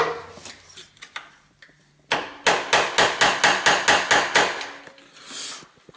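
Hammer tapping a punch in quick blows, about a dozen at roughly five a second after a single knock at the start, to turn the spring preload collar on a motocross bike's rear shock and set the rear sag.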